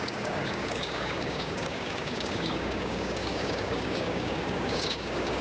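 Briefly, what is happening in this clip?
Steel canal barge's hull breaking through thin canal ice: ice plates crackling and grinding against the hull with water sloshing, over a low steady rumble. Scattered sharp ticks and cracks.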